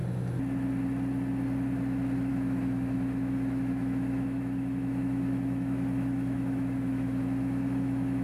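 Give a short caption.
Tractor engine running steadily under load, driving the PTO-powered rotor of a Menta Giromix silage unloader wagon as it cuts silage from the pile, with a dense churning noise over the engine hum. The engine pitch shifts abruptly a few times.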